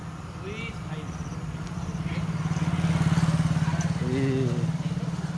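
A motorcycle engine passing along the street: its drone grows louder to a peak about halfway through, then fades. Brief snatches of voices come through over it.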